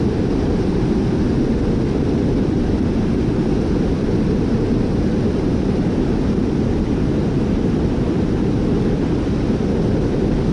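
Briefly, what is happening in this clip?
Water pouring over a low river dam and churning through the white-water rapids below it: a loud, steady rushing sound, heaviest in the low range, that does not change.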